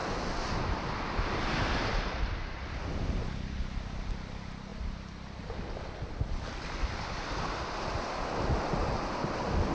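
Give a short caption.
Small surf breaking and washing up a sandy beach, the hiss of foam rising and falling with each wave, with wind buffeting the microphone.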